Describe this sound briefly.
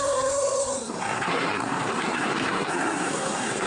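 Multirotor drone's electric motors and propellers whining in flight.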